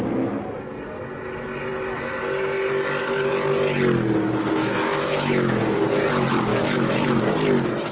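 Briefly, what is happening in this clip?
Several Stadium Super Trucks' V8 racing engines running hard together, their pitch rising and falling as they rev through gear changes and corners.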